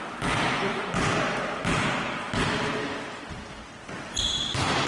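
A volleyball bounced on a wooden sports-hall floor, about one bounce every 0.7 s with each one ringing in the hall: a server readying to serve. About four seconds in there is a brief high tone, then two sharper hits near the end.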